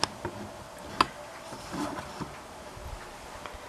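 A few light clicks and taps from handling in a quiet kitchen, the sharpest three within the first second and a half.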